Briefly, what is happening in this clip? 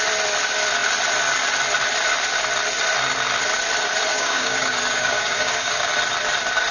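Angle grinder with an abrasive cut-off disc cutting through the outer race of a large steel bearing.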